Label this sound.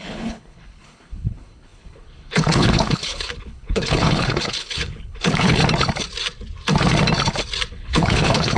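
outboard motor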